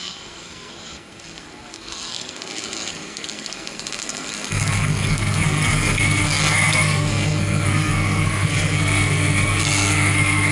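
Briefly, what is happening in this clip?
Compact touring race car's engine heard from inside the cockpit, its pitch repeatedly rising and falling as the driver accelerates and lifts.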